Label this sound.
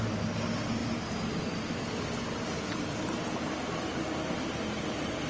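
truck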